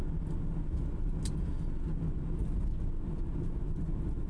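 Steady low drone of engine and tyre noise inside a van's cab while driving at speed, with a light click about one and a half seconds in.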